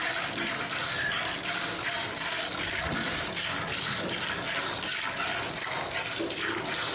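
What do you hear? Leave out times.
Milk squirting by hand from a cow's teats into milk already in a steel pail: a steady, quick run of short splashy squirts as the hands pull in turn.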